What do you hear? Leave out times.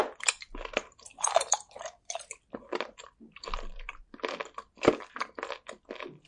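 Close-miked chewing of raw sea cucumber: a run of crisp, crunchy bites and chews from its firm, rubbery flesh.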